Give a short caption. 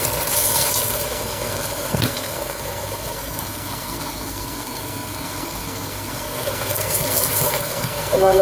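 A pot simmering on the stove: a steady bubbling hiss under a faint steady hum.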